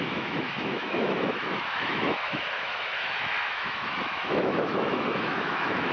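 Boeing 737's CFM56 turbofan engines at take-off thrust during the take-off roll: a steady jet noise. Irregular gusts of wind buffet the microphone over it and let up for about two seconds midway.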